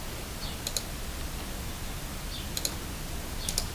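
A few sharp clicks of a computer mouse and keyboard, some in quick pairs, over a faint low hum.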